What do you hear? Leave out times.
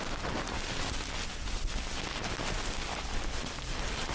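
Fast, dense scratching on an ASMR microphone: a continuous crackle of many small scratches.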